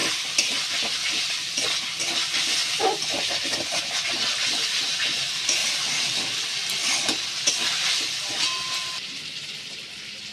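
Potato cubes sizzling in hot oil in a wok, stirred with a metal spatula that scrapes and clicks against the pan. The sizzle drops much quieter about three-quarters of the way through.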